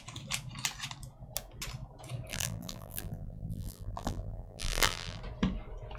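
Off-camera handling noise: an irregular run of small clicks and taps, with a short rustle about four and a half seconds in.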